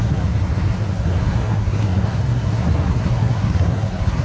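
Inside a car driving through heavy rain: a steady low road rumble under an even hiss of rain and tyre spray from water on the road.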